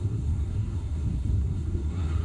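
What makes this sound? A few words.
rumble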